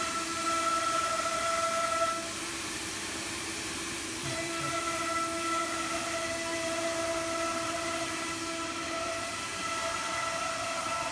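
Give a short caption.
A CNC router's 9 kW spindle running as it machines a panel: a steady high whine over a constant hiss.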